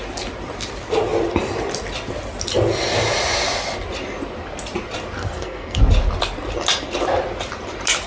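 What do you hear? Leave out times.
Close-miked chewing of soft dosa.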